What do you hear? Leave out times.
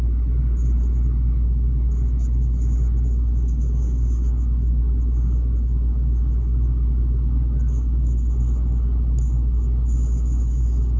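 A steady low rumble of background noise, with faint light taps and rustles now and then as small LED modules are set down on paper.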